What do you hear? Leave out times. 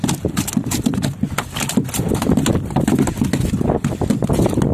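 Dense, irregular knocking and slapping of a freshly caught goldlined seabream being worked out of the net and flapping on the boat's deck.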